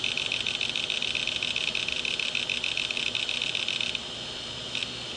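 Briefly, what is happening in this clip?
Opened hard disk drive running: a steady spindle hum under long runs of rapid buzzing chatter from the read/write head actuator seeking back and forth, in three stretches with a few single clicks between them.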